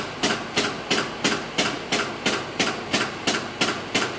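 Steady mechanical clicking, sharp knocks about three times a second at an even pace.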